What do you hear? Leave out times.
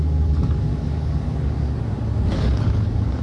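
Dash 8-100 turboprop engines and propellers droning steadily, heard inside the passenger cabin.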